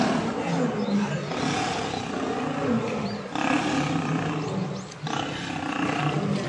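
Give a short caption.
Lions growling in a fight, a male pinned on his back by several lionesses.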